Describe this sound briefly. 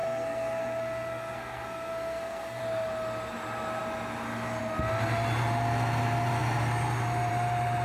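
Bissell PowerClean carpet washer running over carpet, a steady motor whine with a rushing suction sound.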